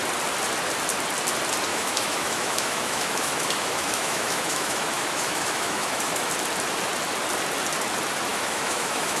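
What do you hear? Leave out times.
Steady rain falling on a window pane: an even hiss with scattered faint ticks of single drops striking the glass.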